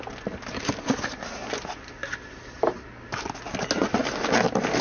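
Cardboard shipping box and its cardboard insert pieces being handled, with scattered scrapes, knocks and crackles; the rustling grows denser about three and a half seconds in.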